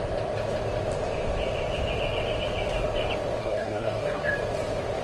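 Steady low mechanical hum, with a bird trilling rapidly for about two seconds near the middle and a few short chirps a little later.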